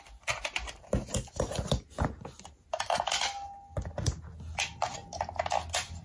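Irregular plastic clicks, taps and rattles as a toy morpher's battery cover is unscrewed and lifted off and AAA batteries are pushed into their spring contacts.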